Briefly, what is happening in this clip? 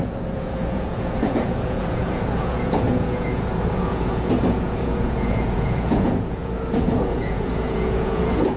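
JR West 221 series electric train running, heard from inside the car: a steady rumble with a drive hum that slowly falls in pitch, and regular clacks of the wheels over rail joints.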